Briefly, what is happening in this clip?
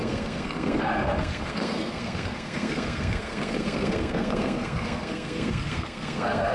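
KTM Ultra Fire 27.5-inch mountain bike riding fast over a leaf-covered forest track: steady tyre noise on the leaves and dirt, wind rushing over the microphone, and frequent small knocks and rattles from the bike over bumps.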